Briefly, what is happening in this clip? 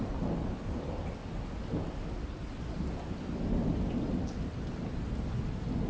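Steady rain falling.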